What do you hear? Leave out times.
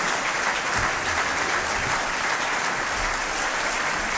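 Audience applauding: steady, even clapping that neither builds nor fades.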